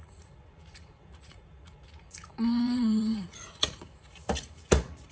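A woman's appreciative "mmm" while tasting stew, held for about a second and falling slightly in pitch. It is followed by four sharp clicks of a metal spoon knocking in a ceramic bowl.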